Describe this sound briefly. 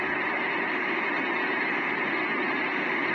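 Swollen brown floodwater rushing through rapids and over a drop, a steady loud rush of water.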